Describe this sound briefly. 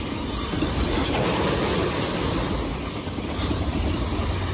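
Autorack freight cars rolling past close by: a steady rumble and clatter of steel wheels on rail.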